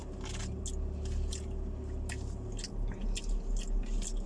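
Close-up chewing and eating noises with scattered small clicks, as plastic cutlery scrapes and taps on plastic food containers, over a low steady hum.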